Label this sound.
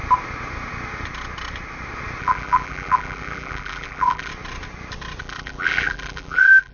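whistle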